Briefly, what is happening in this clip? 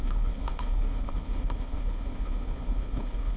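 Light, irregular clicking of computer controls, about a dozen clicks, over a faint steady low hum.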